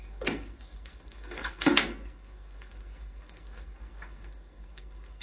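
Mice scrabbling and scratching around glass water-jar traps, with light clicks throughout and two thuds, the louder about two seconds in, as a mouse drops into a jar of water.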